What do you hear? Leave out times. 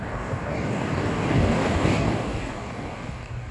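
Small surf waves breaking and washing up the sand.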